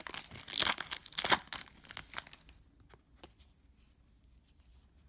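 Foil wrapper of a Panini Prizm trading-card pack being torn open and crinkled by hand for about the first two and a half seconds, then a few faint clicks.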